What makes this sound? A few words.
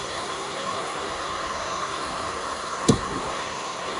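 hair dryer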